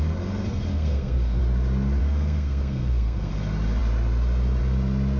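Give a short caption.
Ford Escort engine running on a rolling-road dyno during a power run: for the first part the revs waver up and down unevenly.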